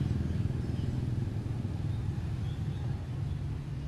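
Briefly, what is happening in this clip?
Steady low rumbling drone.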